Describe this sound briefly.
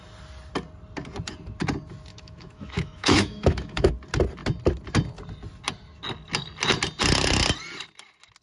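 Cordless impact wrench hammering on a rear sway bar link nut to break it loose while locking pliers hold the bolt: a run of short rattling bursts.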